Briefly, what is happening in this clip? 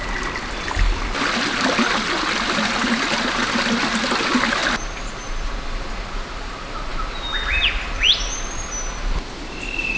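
Forest ambience.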